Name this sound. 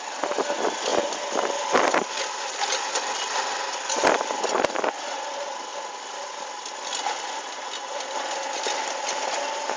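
motorcycle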